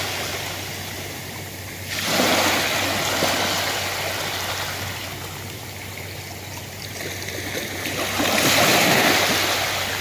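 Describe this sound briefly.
Small waves lapping and washing up the shore.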